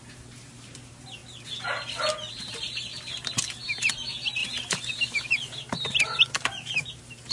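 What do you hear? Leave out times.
Young broiler chicks peeping, many short high cheeps overlapping, with now and then a louder run of calls from a chick close by. A steady low hum lies underneath.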